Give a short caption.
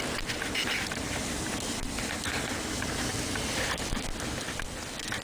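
Wood fire crackling, with scattered sharp pops at irregular intervals over a faint hiss.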